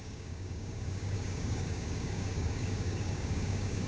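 Car engine idling, a steady low rumble heard from inside the cabin.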